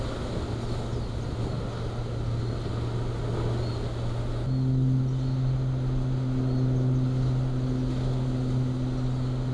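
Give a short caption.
Lava fountain at a Kilauea fissure erupting: a steady, rough rushing noise.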